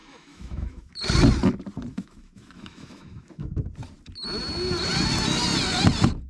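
Electric drill driving screws to mount a nest box on a wall, run in bursts: a short one about a second in, a longer run of nearly two seconds from about four seconds in, and a brief one near the end, each with a steady high motor whine.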